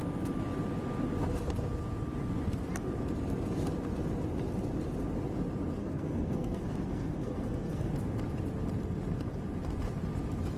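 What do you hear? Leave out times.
Airbus A320 cabin noise over the wing on final approach: steady jet-engine and airflow noise with two steady whining tones.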